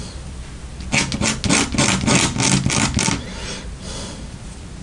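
Steel dip pen nib scratching on drawing paper in a quick run of about ten short strokes, roughly four or five a second, starting about a second in and stopping after about two seconds.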